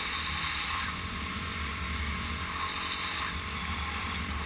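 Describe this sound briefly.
Dirt bike engine running at speed under a helmet camera, with heavy wind rush over the microphone.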